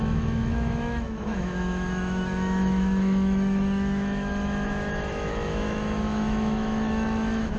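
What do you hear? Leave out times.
Race car engine heard from inside the stripped cockpit under hard running. Its note holds high, drops and climbs again several times through the lap.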